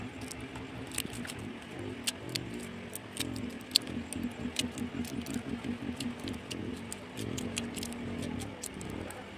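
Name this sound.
plant stems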